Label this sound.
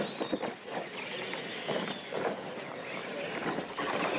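RC truck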